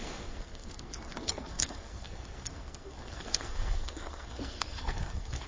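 A hooked trout splashing at the water's surface as it is reeled in on a light rod, with scattered clicks.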